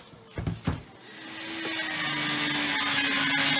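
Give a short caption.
Stanley No. 8 jointer plane taking about seven quick shaving strokes along the edge of a pine board.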